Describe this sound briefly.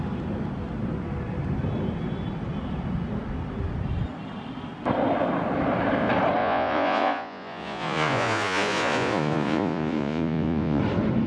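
Twin jet engines of a Mikoyan MiG-29 fighter in a low aerobatic display: loud continuous jet noise.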